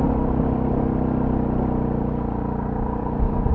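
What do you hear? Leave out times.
Adventure motorcycle engine idling.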